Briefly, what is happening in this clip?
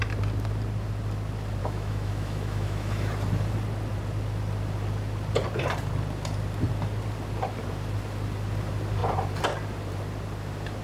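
Mini excavator's diesel engine running with a steady drone over the rush of water pouring through a breached beaver dam, with several sharp cracks and knocks as the bucket breaks up the packed sticks and branches.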